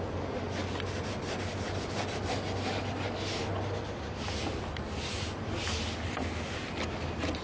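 Paintbrush rubbing and scrubbing on a canvas in soft scratchy strokes, with a few light clicks and taps, the sharpest about six and a half seconds in.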